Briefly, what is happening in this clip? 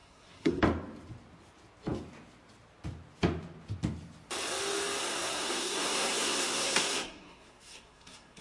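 Drywall panels being handled against a wooden frame: scraping and knocking.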